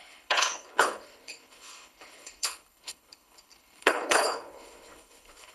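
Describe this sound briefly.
Metal parts clinking and knocking as a motor arbor and its abrasive wheel are handled and tightened on the shaft of an electric motor that is not running.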